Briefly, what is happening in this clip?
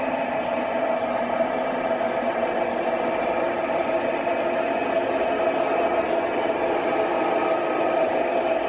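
O gauge three-rail model freight train running: a steady rolling noise of the cars' wheels on the track.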